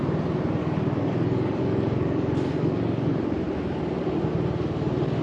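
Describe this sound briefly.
Steady running hum of motorbike engines in city street traffic.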